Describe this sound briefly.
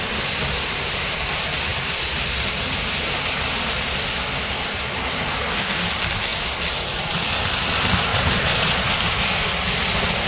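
HO and N scale model trains running on the layout.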